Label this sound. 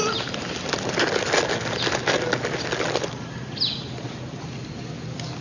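animal calls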